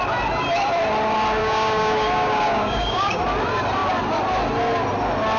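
Loud crowd of protesters shouting and calling out, many voices at once with no single speaker standing out, and long steady tones held through the noise.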